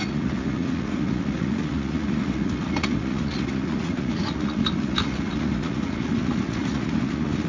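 Steady low rumble of workshop machinery, with a few light metal clinks as a steel horseshoe and insert are handled and set down on a steel jig plate.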